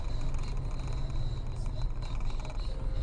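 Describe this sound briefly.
A car's steady low road rumble.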